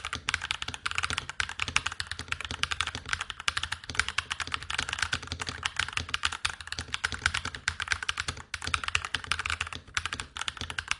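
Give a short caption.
Fast typing on a NuPhy Halo 65 mechanical keyboard with tactile Baby Kangaroo switches: a dense, continuous clatter of keystrokes.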